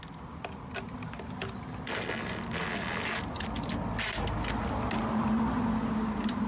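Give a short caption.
DeWalt cordless drill running in several short bursts, driving screws into the dishwasher's plastic pump housing.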